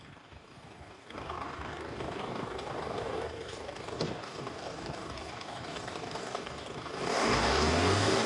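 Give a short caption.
Scania 94 310 truck's nine-litre inline-five diesel idling.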